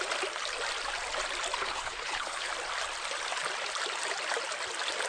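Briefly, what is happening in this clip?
Small, shallow rocky stream flowing over and between boulders: a steady, even rush of running water.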